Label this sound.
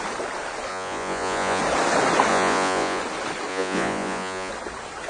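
waves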